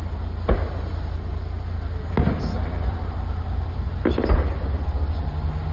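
Distant firework shells bursting: about five sharp booms at uneven gaps, the loudest about two and a half and four and a half seconds in, over a steady low rumble.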